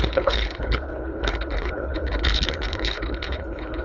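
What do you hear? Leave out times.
Bicycle rolling along a tarmac road, heard from a camera mounted on the bike: a constant low rumble of wind on the microphone, a steady hum, and dense rattling and clicking as the bike jolts over the road surface.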